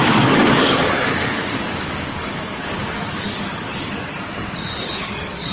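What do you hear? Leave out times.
A motor vehicle passing close by on the road.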